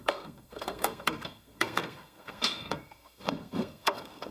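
Repeated knocks, clicks and rattles of gear and the cargo box's plastic and metal parts being handled while the box is packed and fitted.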